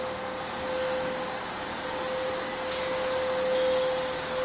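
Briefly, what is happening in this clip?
A machine running steadily.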